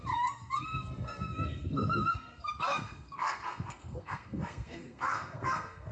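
A dog in protection training whining in high, wavering tones, then barking repeatedly from about halfway through.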